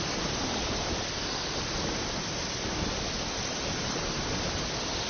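Very loud, steady white-noise static, an unbroken hiss at full volume across all pitches.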